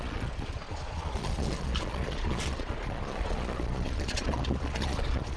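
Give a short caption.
Wind buffeting the microphone while a mountain bike rides a dirt trail, a steady rumbling rush with scattered clicks and knocks through it.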